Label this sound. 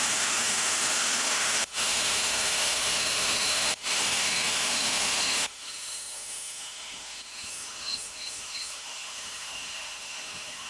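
belt grinder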